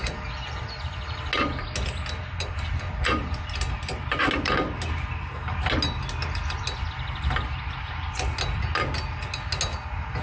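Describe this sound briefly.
Irregular metallic clicks and clinks from a combination wrench being fitted to and turned on a hub bolt of a rear drum-brake assembly, over a steady low hum.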